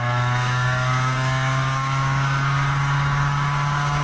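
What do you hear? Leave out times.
Citroën ZX Dakar's engine heard from inside the cabin at speed on track, over road and wind noise.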